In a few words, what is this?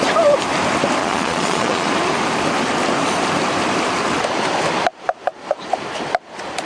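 stream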